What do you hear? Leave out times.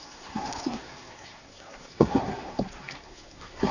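Small boat being paddled across a pond, with about six sharp knocks at uneven intervals, likely the paddle striking the wooden hull.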